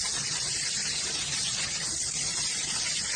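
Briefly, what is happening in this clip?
Water running hard from a tap into a sink basin.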